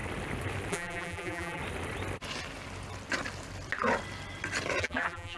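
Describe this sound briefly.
Thick prawn curry sizzling and simmering in a clay pot while a ladle stirs it, scraping and knocking against the pot's sides.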